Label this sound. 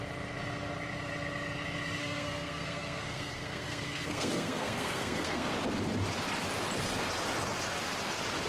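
demolition excavator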